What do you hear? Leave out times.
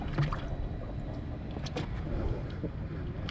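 Water lapping and trickling against the hull of a small fishing boat over a steady low rumble, with a few scattered light knocks and clicks.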